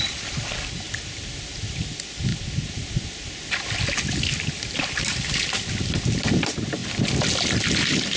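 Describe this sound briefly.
Water splashing and pouring off a landing net as a carp is lifted out of the lake.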